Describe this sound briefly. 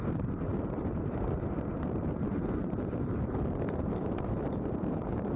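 Wind buffeting the microphone of a camera riding on a moving e-bike: a loud, steady rush of noise, heaviest in the low end.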